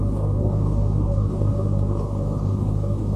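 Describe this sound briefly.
Single-engine light aircraft's piston engine and propeller, heard from inside the cabin as a steady low drone in flight.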